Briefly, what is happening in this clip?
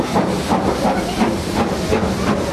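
Steam locomotive hauling a train.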